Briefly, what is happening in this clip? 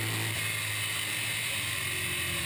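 1965 BTM Cheetah roadster's Chevrolet small-block V8 at racing speed, heard from the open cockpit. Its pitch climbs repeatedly through the gears and drops back on each shift and lift.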